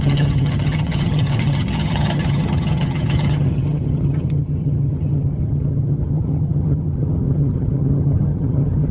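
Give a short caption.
Propeller aircraft engine noise.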